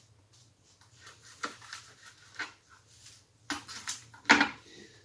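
Light taps and clicks of a knife and a garlic clove being handled on a cutting board, a handful of short knocks with the loudest about four and a half seconds in.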